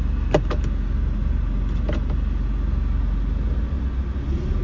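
A car running with a steady low rumble, and a few short sharp clicks in the first couple of seconds.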